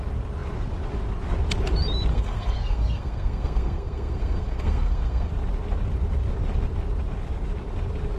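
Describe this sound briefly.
Bicycle rolling along a tarmac road: heavy wind rumble on the microphone and tyre noise.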